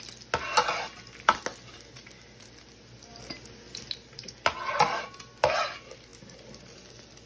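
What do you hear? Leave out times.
Diced bacon sizzling in a nonstick skillet while a metal slotted spoon stirs and scrapes across the pan.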